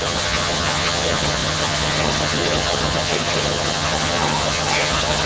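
Small rock garden waterfall splashing into a pond, a steady rushing hiss.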